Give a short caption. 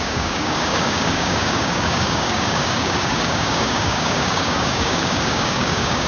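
Steady rush of water from a waterfall and the rapids of the rocky mountain stream below it, a dense, even hiss.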